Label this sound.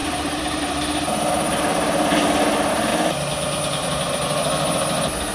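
machine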